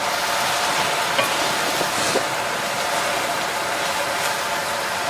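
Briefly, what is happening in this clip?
Leafy greens frying with a steady sizzle in a pan over a wood fire, stirred with a wooden spatula, with a few light clicks and knocks.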